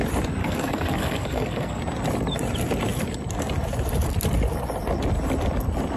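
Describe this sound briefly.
Small 4×4 RC crawler truck driving over loose soil and stones: tyres crunching and rocks knocking and clattering irregularly.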